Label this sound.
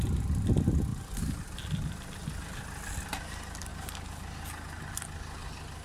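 car engine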